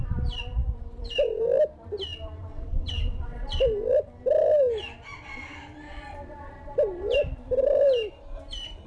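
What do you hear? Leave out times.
Kelantan-strain spotted dove in breeding condition, cooing over and over.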